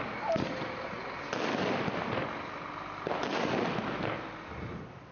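Mini Toffee butterfly firecrackers (Original Fireworks) going off on pavement, one after another: each starts suddenly and gives a second or two of loud fizzing noise before dying away, with new ones setting off about one and a half seconds in and again about three seconds in.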